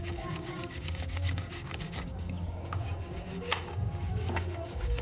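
Toothbrush bristles scrubbing the wet, lathered metal of a motorcycle engine block in quick back-and-forth strokes, working off caked-on deposits. One sharper click about halfway through.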